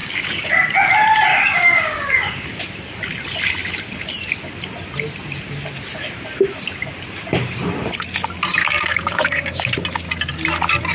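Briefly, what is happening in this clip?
Cut pieces of magur (walking catfish) being washed by hand in water in a metal bowl: splashing and dripping with many short sharp clicks as the pieces are handled.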